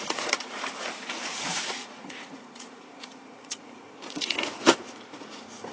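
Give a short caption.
A knife slicing along packing tape on a cardboard shipping box.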